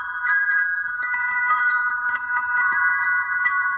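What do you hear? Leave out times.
A string of small brass wind bells ringing in the breeze: irregular strikes with several sustained, overlapping tones.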